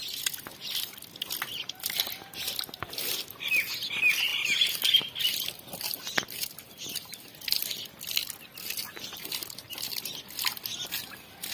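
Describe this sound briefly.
Small birds chirping in three short bursts of rapid high notes, over a continual patter of soft clicks and smacks.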